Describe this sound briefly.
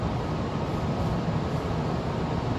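Steady road and engine noise heard from inside a moving car's cabin.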